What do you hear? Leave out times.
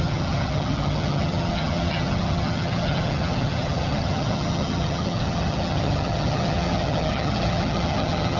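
JCB 3DX backhoe loader's four-cylinder diesel engine running under load while the front bucket pushes and carries soil.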